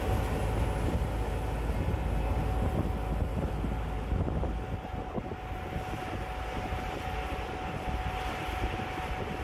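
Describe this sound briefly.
Gleaner S77 combine running under load as it picks up and threshes swathed oats: a loud, steady machine drone with a low engine rumble and a constant whine.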